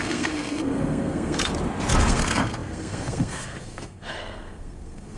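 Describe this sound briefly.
Car sounds.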